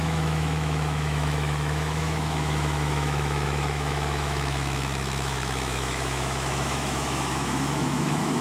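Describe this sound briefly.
Diesel tractor engine running steadily under load while pulling a rotary tiller through wet field soil.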